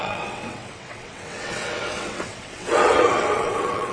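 A man breathing hard in gasping breaths, three of them, the last and loudest starting about two and a half seconds in with a little voice in it. It is the heavy, excited breathing of a hunter just after shooting a deer.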